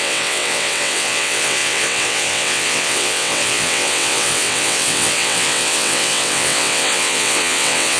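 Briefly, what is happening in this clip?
Steady rushing and splashing of floodwater churned up by a moving van, with a faint thin high whine running underneath.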